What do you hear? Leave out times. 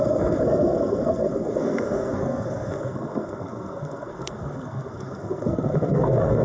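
Scuba diver breathing underwater through a regulator.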